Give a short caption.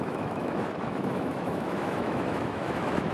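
Heavy wind buffeting the microphone over the steady jet noise of an Airbus A320-232 landing, its IAE V2500 engines.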